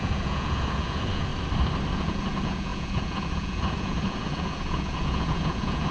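Triumph adventure motorcycle's engine running steadily at low speed, with a brief click right at the start.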